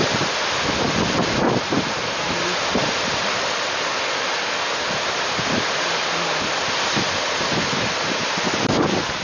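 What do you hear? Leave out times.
Staubbach Falls' water and spray coming down close by in a loud, steady rush.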